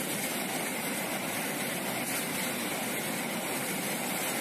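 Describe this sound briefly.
Container freight train hauled by a CC 206 diesel-electric locomotive passing close by: the loud, steady rumble and clatter of the wagons on the rails.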